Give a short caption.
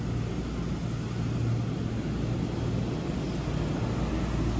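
Chiba Urban Monorail suspended train at a station platform: a steady low electric hum with a whirring rumble.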